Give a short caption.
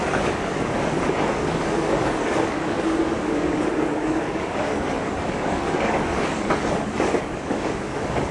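MBTA Red Line subway train running into a platform: a steady rumble of wheels on rail with scattered clicks as the cars pass.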